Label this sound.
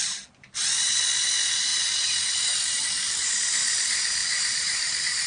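toy motor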